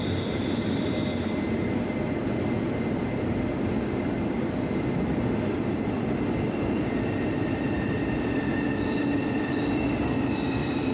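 Trains running through a covered station: a steady rumble and rolling noise, with thin high brake or wheel squeals coming and going throughout. By the end an orange-and-white push-pull Tze-Chiang express is pulling in on the next track.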